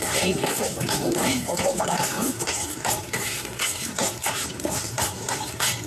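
A spoon stirring split lentils as they roast in a stainless steel pan: a run of quick, irregular scrapes and clicks of metal on the pan, a few every second.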